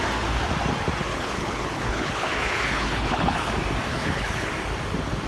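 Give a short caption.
Road traffic passing close by.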